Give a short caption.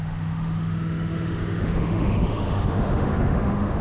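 A motor vehicle passing by.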